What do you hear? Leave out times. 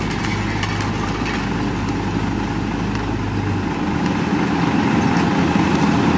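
Engines of heavy road-paving machinery running steadily.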